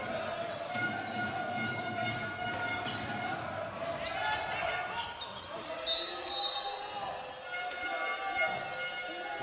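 Indoor hockey being played on a sports-hall floor: sticks clicking against the ball, shoes squeaking and players calling, all echoing in the hall.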